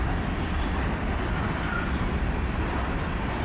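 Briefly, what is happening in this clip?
Covered hopper cars of a freight unit train rolling past: a steady rumble of steel wheels on the rails.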